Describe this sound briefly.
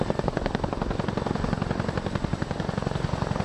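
Boeing CH-47 Chinook's tandem three-blade rotors and twin Lycoming T55 turboshaft engines running, with a rapid, even rotor beat.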